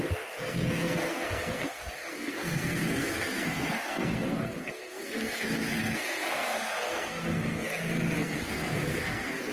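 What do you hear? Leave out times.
A distant engine drones unevenly over a haze of wind and water noise.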